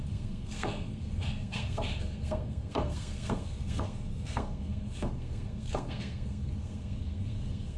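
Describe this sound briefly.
Large kitchen knife slicing through a head of cabbage and knocking against the cutting board.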